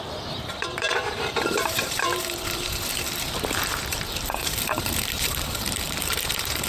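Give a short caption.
Cubes of pork fat sizzling in a hot metal cauldron over a wood fire, the hiss growing louder as the fat heats.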